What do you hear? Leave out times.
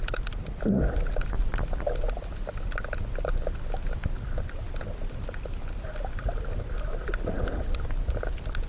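Underwater ambience recorded in the water itself: a dense, irregular crackle of sharp clicks over a steady low rumble of water.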